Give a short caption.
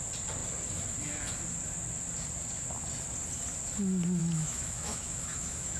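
Steady high-pitched drone of insects in the evening yard.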